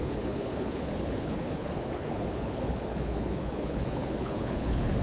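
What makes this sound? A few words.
stream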